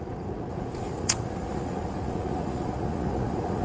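Room tone: a steady low hum with one brief click a little over a second in.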